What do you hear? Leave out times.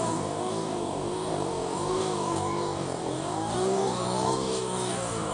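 ATV engine running, its pitch wavering up and down with the throttle.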